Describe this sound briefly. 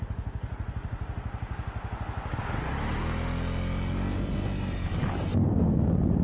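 Motorcycle engines running and revving as heard from the riders' own bike cameras, the pitch rising and falling through the gears.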